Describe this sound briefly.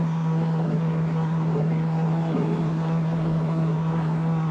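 A vehicle engine running at a constant speed.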